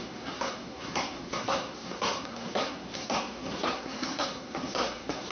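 A faint series of short, sharp clicks, about two a second and slightly uneven.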